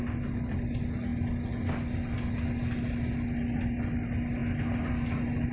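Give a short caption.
Hydraulic excavator's diesel engine running steadily while the machine digs, heard from inside the cab: a constant low drone over a dense rumble.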